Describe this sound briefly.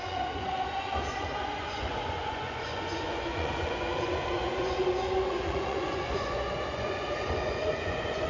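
Tokyo Waterfront Area Rapid Transit 70-000 series electric train pulling away from a station, its traction motor whine rising slowly and steadily in pitch as it gathers speed, over the rumble of wheels on rail. Faint clicks from the wheels over rail joints.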